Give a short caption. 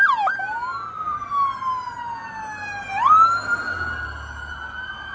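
Several police cruiser sirens sounding together, overlapping slow rising-and-falling wails with bursts of fast yelping sweeps, over the low rumble of passing vehicles.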